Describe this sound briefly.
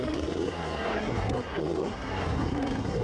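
Several off-road dirt bike engines revving hard, their pitch repeatedly rising and falling as they work under load up a steep, rocky climb.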